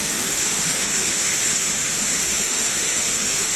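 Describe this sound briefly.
Steady rushing of flowing water from a rock-edged garden stream or pond, an even unbroken hiss.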